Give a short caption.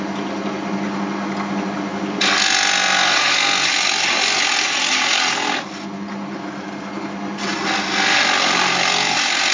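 Drill press running with a steady hum while a large Forstner bit bores holes through plywood.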